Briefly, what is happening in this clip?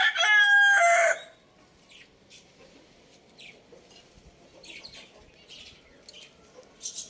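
Rooster crowing.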